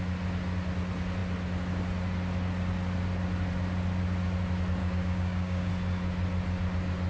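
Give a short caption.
Steady low electric motor hum.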